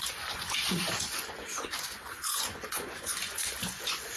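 Close-up mukbang eating sounds: people chewing and crunching food, with wet mouth clicks and smacks at an irregular pace and a few short hums.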